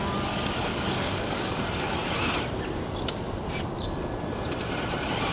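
Birds chirping now and then over a steady low outdoor rumble, with a couple of sharp clicks about three seconds in.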